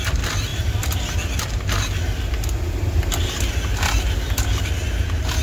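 Toy RC rock-crawler car's rear-wheel-drive electric motor and gearbox whirring as it drives across a hard floor, over a steady low rumble, with several sharp knocks and clicks.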